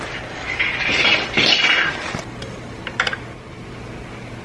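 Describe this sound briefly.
Small hard plastic toy pieces handled and set on a countertop.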